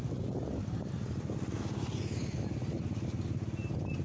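Motorcycle engine running steadily, a close, even low rumble that holds at one speed, heard from on board a moving vehicle.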